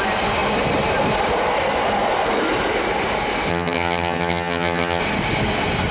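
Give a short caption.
A container freight train of loaded flat wagons passing close by at speed, hauled by a Class 66 diesel. Its wheels keep up a continuous rumble and clatter over the rails and pointwork, with a thin high wheel squeal at times.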